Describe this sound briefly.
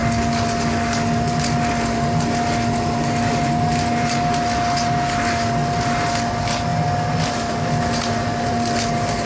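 Corded electric Toro Ultra blower vac running in vacuum mode with a steady whine, sucking up dry leaves and sticks, which crackle through it with frequent sharp clicks.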